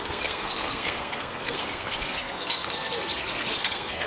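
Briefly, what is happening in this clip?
Small songbirds singing and chirping over a steady outdoor hiss.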